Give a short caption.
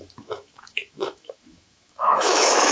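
Close-up mouth sounds of someone eating jjajang ramen noodles: wet chewing clicks throughout, broken by a few louder slurps of noodles.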